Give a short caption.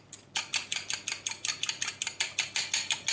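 Metal fork stirring yeast into lukewarm water in a ceramic bowl: rapid, even clinks of the tines against the bowl in spells, with a few short pauses. The yeast is being dissolved for a sauce.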